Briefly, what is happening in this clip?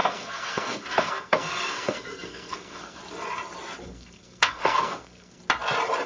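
A metal spoon scrapes and stirs a pale flour-and-oil roux across the bottom of a large metal pot. The strokes are repeated and irregular, with a few sharp clinks of the spoon against the pot. The roux is being kept moving constantly so it browns without burning.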